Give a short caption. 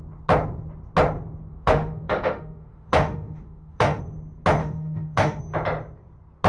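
Hand hammer striking a red-hot billet on a steel anvil to forge-weld scrap rasp steel and wrought iron.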